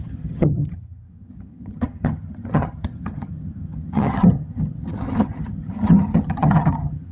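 Clicks and plastic knocks of an electric chainsaw being handled, as its plastic bar cover is slid off the guide bar and set down on concrete, with a few louder thunks in the second half.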